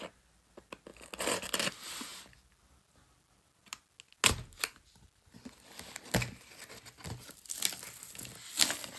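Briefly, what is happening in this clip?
Toy packaging being torn open and handled: quiet, irregular tearing and crinkling with scattered sharp clicks, coming in short bursts with brief pauses.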